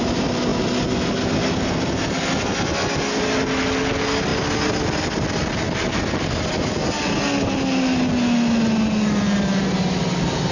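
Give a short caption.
Suzuki GSR inline-four motorcycle at speed with heavy wind rush over the microphone.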